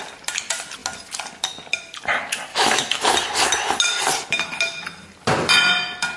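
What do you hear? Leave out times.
Wooden chopsticks clicking and scraping against a ceramic bowl as the last rice is shoveled from the rim into the mouth. There are rapid clicks throughout.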